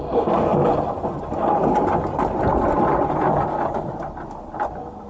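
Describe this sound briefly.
Car driving, heard from a dashcam inside the cabin.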